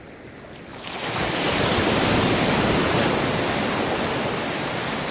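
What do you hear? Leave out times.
Ocean surf on a sandy beach.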